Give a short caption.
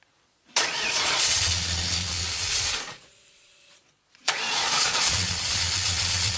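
A 1989 Mustang fox body's 302 V8 with Edelbrock heads, running and revved in three long bursts, dropping low between them. The engine is running again now that a fried coil wire has been replaced.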